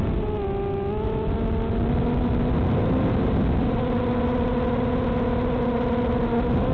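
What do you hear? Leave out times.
Brushless T-Motor (Tiger) motors and propellers of an FPV racing quadcopter whining loudly in flight. The pitch follows the throttle.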